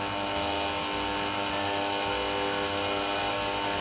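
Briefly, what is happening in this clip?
Bosch stand mixer's motor running steadily at low speed, with a steady whine, as its beater works flour into creamed butter and sugar for a biscuit dough.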